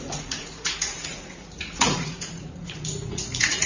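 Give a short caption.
Steel spoons clinking and scraping against steel bowls and plates, while hollow puri shells are cracked open, filled and dipped into pani with small splashes. The clatter is irregular.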